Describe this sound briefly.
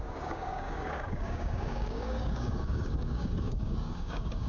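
Lada 4x4 Urban's four-cylinder engine revving hard in low-range first gear, pulling the car up a steep sandy slope.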